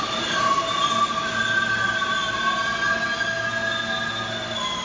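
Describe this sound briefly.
New York City subway train pulling into the station and braking to a stop.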